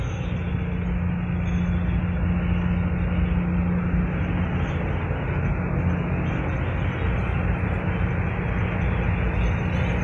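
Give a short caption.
Fire-fighting boat's engines and pumps running with the steady rush of its water cannons spraying.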